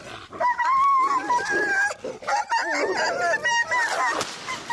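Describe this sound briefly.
Several dogs fighting.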